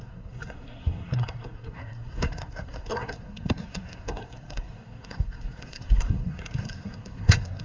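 Small waves lapping against a fishing boat's hull over a steady low rumble, with scattered short knocks and clicks on the boat.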